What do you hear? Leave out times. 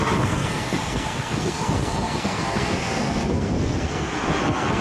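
Airbus A320's twin jet engines running at low taxi thrust as the airliner rolls away: a steady rumble and hiss with a faint whine.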